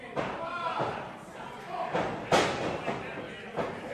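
Wrestling ring taking a loud thud about two and a half seconds in and a smaller one near the end, as the wrestlers move across the canvas, with voices in a large hall.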